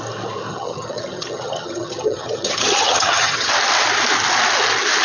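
Tap water running into a plastic bag of white cement powder. About three seconds in it becomes a louder steady rush of water, with crinkling of the plastic bag as it is handled over the sink.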